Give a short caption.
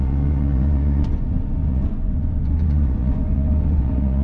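Bobcat E42 mini excavator's diesel engine running steadily under load while the boom and bucket reach down into the water, with a thin whine over the low engine rumble.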